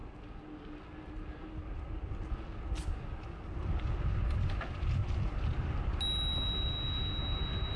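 Wind buffeting the microphone and tyre rumble from a bicycle rolling on asphalt, growing louder about halfway through as the bike picks up speed. A steady high-pitched tone starts suddenly past the middle and holds on.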